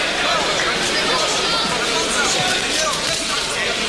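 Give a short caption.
Boxing crowd shouting and calling out throughout, with scattered thuds of gloves landing and feet on the ring canvas.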